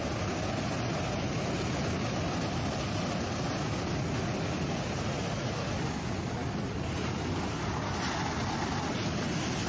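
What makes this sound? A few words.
surf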